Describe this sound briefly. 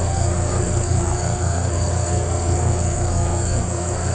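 Crickets chorusing: a steady high unbroken trill.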